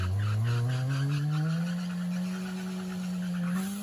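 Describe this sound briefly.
Nissan 240SX doing a burnout: the engine is held at high revs while the rear tyres spin and squeal on the strip.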